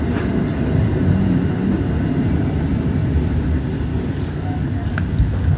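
JR Central 313 series electric train running slowly, a steady low rumble heard from inside the driver's cab, with a few faint clicks.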